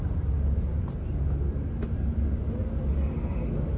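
Bus engine running with a steady low rumble, heard inside the bus cabin, with a couple of faint clicks.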